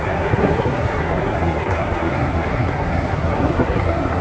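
Steady low drone of the coastal ship MS Lofoten under way at sea, heard on its open deck, mixed with wind rushing over the microphone.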